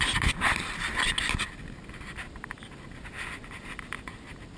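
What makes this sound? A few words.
rustling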